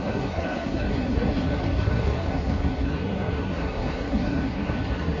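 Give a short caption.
Union Pacific manifest freight train's autorack cars rolling steadily past a grade crossing, steel wheels running on the rails in a continuous rumble.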